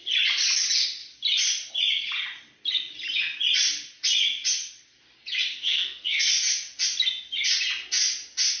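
Budgerigars calling in a cage: a steady run of short, shrill, high-pitched chirping calls, about two a second, with brief gaps between them.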